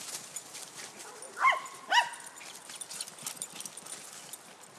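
A dog gives two short barks about half a second apart, with dry leaves crackling and rustling underfoot.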